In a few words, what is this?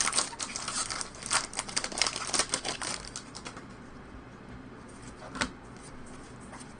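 booster pack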